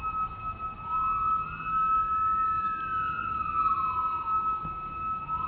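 Emergency siren wailing, its pitch rising and falling slowly about once every four seconds, over a second steady, unchanging siren tone.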